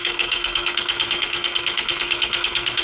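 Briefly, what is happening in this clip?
Pneumatic power-assist engraving handpiece hammering a graver through metal.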